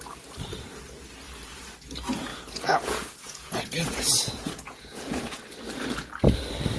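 Wet, sudsy clothes being lifted and shifted by hand in a top-loading washer tub, with irregular squelching and sloshing, as the load is redistributed to stop it spinning off balance. There is a single sharp knock about six and a half seconds in.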